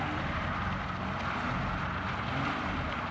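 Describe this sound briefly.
BMW 1 Series hatchback being drifted.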